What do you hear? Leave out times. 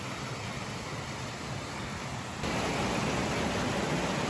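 Rushing water of a small waterfall and a fast creek pouring over rock ledges.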